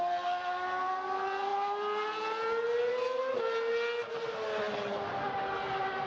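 Ferrari F2008 Formula One car's 2.4-litre V8 engine running at high revs, its pitch climbing for about three and a half seconds, then dropping suddenly and easing slowly downward.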